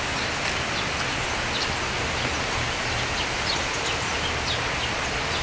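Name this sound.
outdoor ambience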